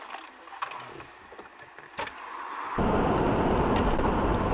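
Road and cabin noise of a moving car, as heard by its dashcam, cutting in abruptly about three seconds in and staying loud with scattered clicks. Before it, a quieter steady hiss with a few faint clicks.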